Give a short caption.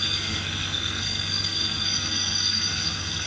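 Sakai road roller running steadily as it creeps forward: a constant engine hum with a steady high whine over it.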